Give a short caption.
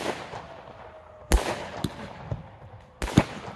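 Fireworks display.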